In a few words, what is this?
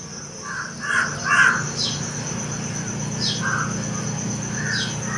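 crow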